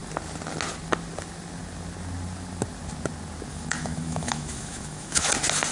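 Hands handling a small folded paper toy leaflet: scattered light clicks and rustles, with a quick run of them near the end.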